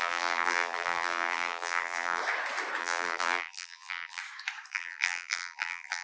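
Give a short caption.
Audience applauding.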